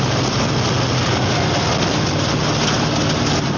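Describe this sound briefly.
Crate Sportsman dirt-track car's V8 engine heard from inside the cockpit, running steadily with a few brief rises in pitch.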